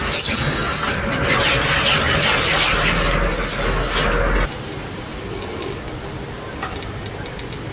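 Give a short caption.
Silicone spatula stirring a wet batter and scraping against a stainless steel mixing bowl.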